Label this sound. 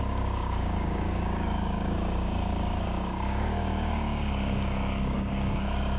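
ATV engine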